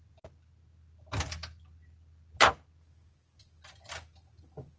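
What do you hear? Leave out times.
Irregular clicks, taps and knocks of hands and a screwdriver working on the plastic back housing of an LCD monitor being taken apart.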